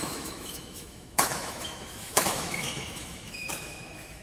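Two sharp smacks of badminton rackets hitting a shuttlecock, about a second apart, with short high squeaks of court shoes on the floor.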